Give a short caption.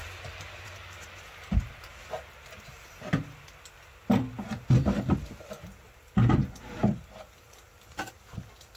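A wooden body cover being lifted and set down over a battery-powered miniature locomotive.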